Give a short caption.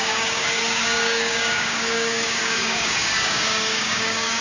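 Steady whirring hum of a running motor or machine, with a held low tone under an even rushing noise.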